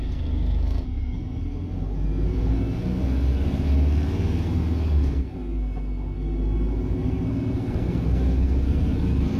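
City bus engine and drivetrain heard from inside the passenger saloon while the bus drives along, over a steady low rumble. The engine note climbs, dips briefly about five seconds in, then climbs again.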